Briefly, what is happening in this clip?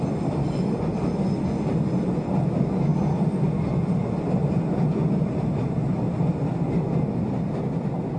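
Electric commuter train running along an elevated viaduct.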